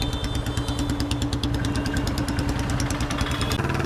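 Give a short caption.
A 2016 Royal Enfield Bullet's single-cylinder engine running at low road speed, a steady, even thump of exhaust pulses heard from the rider's seat through its 'mini Punjab' aftermarket exhaust.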